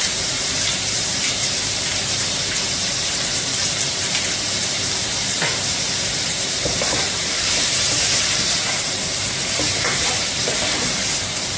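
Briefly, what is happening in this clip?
Cubed pork sizzling as it sautés with diced onion in a nonstick pot, with a spatula scraping and clicking against the pot now and then.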